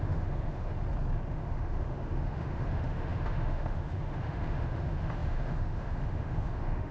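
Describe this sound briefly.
Steady low rumble of wind buffeting the microphone while riding a bicycle.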